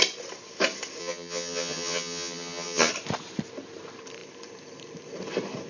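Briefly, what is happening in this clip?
A plastic grocery bag of garbage crinkling and rustling as it is lifted out and handled, with small clicks and clatter from the things inside.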